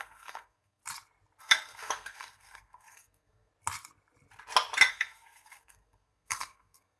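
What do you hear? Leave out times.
A metal spoon clinking and scraping in a glass blender jar in short, scattered strokes.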